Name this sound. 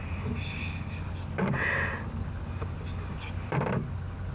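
drinking straw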